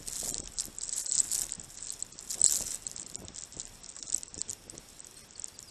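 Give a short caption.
Great tits and a house sparrow feeding at a snow-covered feeder of oats and frozen apples: a patter of small pecking clicks, scratches and rustles.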